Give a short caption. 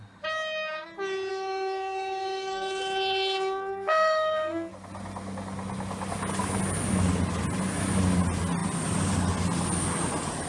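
CrossCountry Class 220 Voyager diesel multiple unit sounding its two-tone horn as a greeting ('tones').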